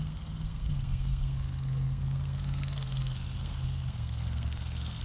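A steady low motor hum that drops a little in pitch about three and a half seconds in, with a faint hiss above it.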